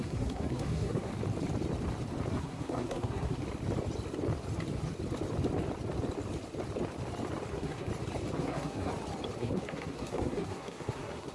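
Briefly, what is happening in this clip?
Wind buffeting the microphone over water splashing and rushing along the hull of a moving fishing boat.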